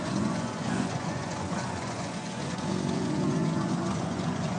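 Engines of classic vehicles driving off at low speed, a Triumph roadster and then an early-1970s Ford pickup truck. The engine pitch rises briefly twice, about half a second in and again about three seconds in.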